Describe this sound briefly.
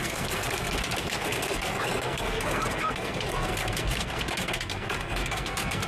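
Hail and heavy rain hitting a car's roof and windshield, heard from inside the cabin: a dense, unbroken clatter of sharp impacts over the steady rush of rain.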